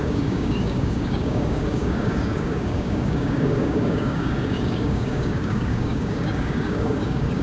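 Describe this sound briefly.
Small birds calling now and then over a steady low background rumble.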